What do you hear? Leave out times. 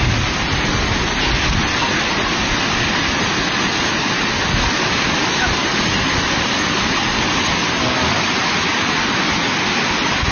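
Steady rush of river water.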